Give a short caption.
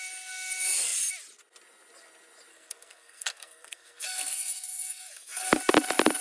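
Angle grinder grinding welded steel blocks clamped in a vise.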